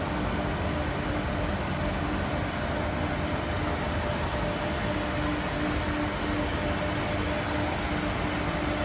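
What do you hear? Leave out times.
Jelance double-row eight-spindle CNC mortising machine running, its high-speed spindles milling wooden workpieces: a loud, steady machine noise with several steady hums and whines, one of them pulsing on and off.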